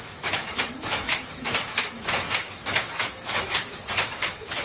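Power loom running, a fast even mechanical clatter of about three to four clacks a second.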